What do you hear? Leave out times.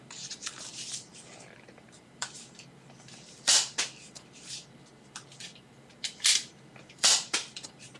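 Nerf Elite 2.0 Slyshot single-shot spring blaster being primed and fired again and again.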